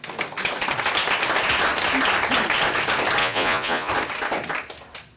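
An audience applauding. The dense clapping builds within the first half second and dies away about five seconds in.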